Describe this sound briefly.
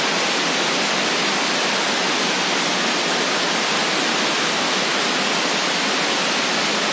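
Steady white noise: an even, unchanging hiss with little bass and no rhythm or events.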